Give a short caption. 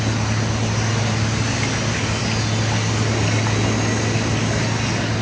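A steady low engine hum under a constant rushing noise, running evenly without a change in pitch.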